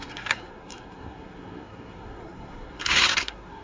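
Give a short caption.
Resin beads clicking and rattling against one another as a hand digs through a plastic basket of them.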